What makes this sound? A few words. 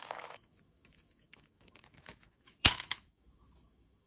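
pouring liquid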